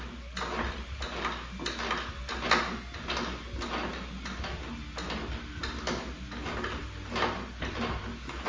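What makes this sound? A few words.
ratchet wrench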